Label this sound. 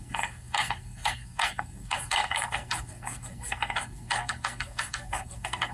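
syringe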